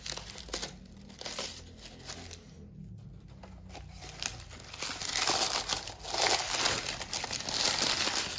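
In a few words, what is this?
packing paper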